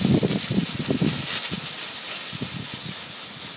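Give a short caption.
Ground-level irrigation sprinkler jetting water and spray low across sandy turf: a steady hiss.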